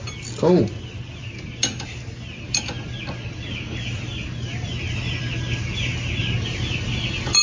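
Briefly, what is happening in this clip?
Steel hand tools clinking against metal on a golf cart's front suspension.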